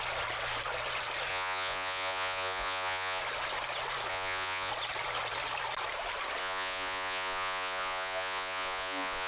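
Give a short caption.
Shallow creek running over a pebble bed, a steady trickling rush of water.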